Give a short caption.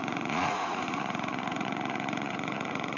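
Two-stroke Homelite chainsaw running, its engine revved up and down several times.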